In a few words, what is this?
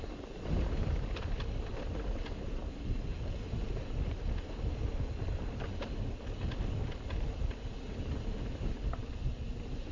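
bike riding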